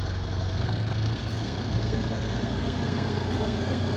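Diesel engine of a Euro 6 Alexander Dennis Enviro200 bus running, heard from inside the passenger saloon as a steady low drone that rises slightly about a second in. The uploader says the bus has a burst turbo.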